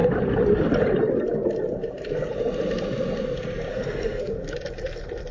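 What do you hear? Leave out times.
A scuba diver's regulator breathing heard underwater through a camera housing.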